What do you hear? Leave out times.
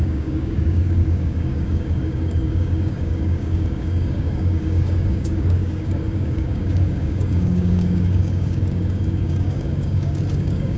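Steady low rumble inside the cabin of a Boeing 787-8 on the ground, its GEnx-1B engines at low power while it taxis.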